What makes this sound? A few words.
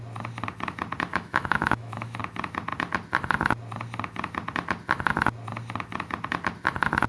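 sound loop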